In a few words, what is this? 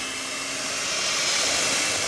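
hand mixer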